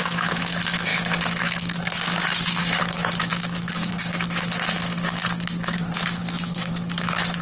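Foil booster pack wrapper crinkling and crackling without a break as hands work at tearing it open; the pack is hard to open.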